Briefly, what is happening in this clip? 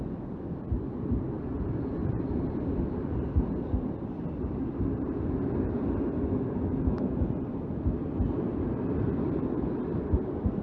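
Passenger coaches of a departing regional train rolling past on the rails: a steady rumble of wheels on track with scattered knocks as the wheels pass over rail joints.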